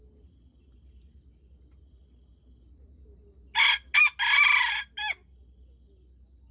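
Red junglefowl rooster crowing once, a short broken crow of two quick notes, a longer held note and a brief clipped tail, lasting about a second and a half in the middle.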